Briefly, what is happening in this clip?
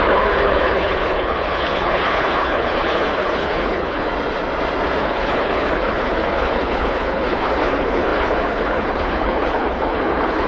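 Japan Airlines Boeing 787-8 jet engines on final approach and landing.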